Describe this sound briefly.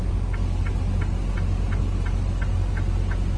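Semi-truck diesel engine idling, a steady low rumble.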